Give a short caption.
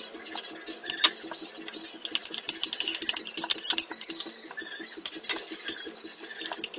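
Squash-and-egg fritter batter frying in hot oil in a wok, with scattered crackles and pops.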